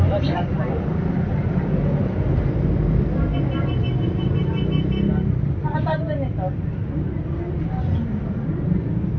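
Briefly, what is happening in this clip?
Busy shop and street ambience: a steady low traffic rumble with background voices and a few short pitched toots, like vehicle horns.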